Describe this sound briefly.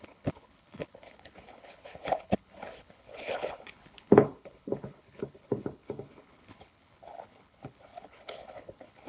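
Handling noise from a pair of leather Adidas Predator Absolute football boots: irregular rustles, creaks and light taps as hands work the fold-over tongue and strap, with a few sharper knocks against the table.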